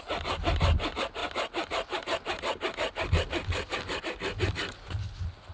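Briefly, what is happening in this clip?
Red-handled curved-blade hand saw cutting through a thin log with quick, even back-and-forth strokes.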